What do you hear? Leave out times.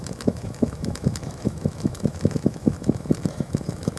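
Open flames burning a canvas plimsoll and paper on a fireplace grate.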